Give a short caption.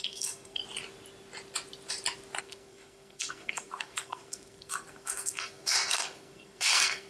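Close-miked chewing of a mouthful of spicy fried rice with raw onion slices: wet crunches in quick clusters, with pauses between. A faint steady hum runs underneath.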